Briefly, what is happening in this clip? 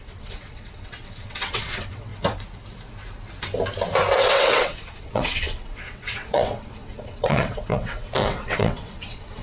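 Handling noise from a resistance tube band set.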